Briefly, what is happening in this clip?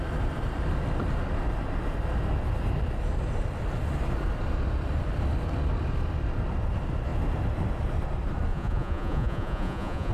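A 2014 Honda Fan 150 motorcycle's single-cylinder engine running on the move, under a steady rush of wind on the handlebar-level action-camera microphone.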